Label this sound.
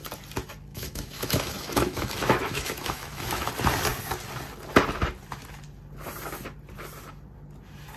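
packaging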